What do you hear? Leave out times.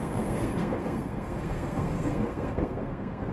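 Electric commuter train running, heard from the driver's cab.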